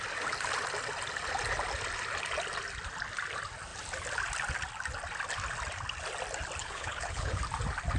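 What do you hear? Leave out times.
River water washing and lapping steadily around a raft as it is pulled across on a rope.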